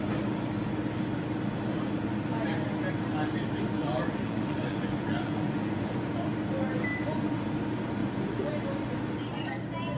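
Steady low hum and rush of commercial kitchen equipment running while a gas fryer heats its oil, with faint voices in the background.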